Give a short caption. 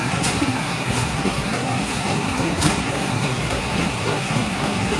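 Bakery machinery running with a steady hum.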